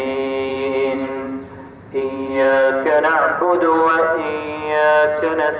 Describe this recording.
Appel à la prière de 18h21 - Mosquée Asker South - Askar - Bahrain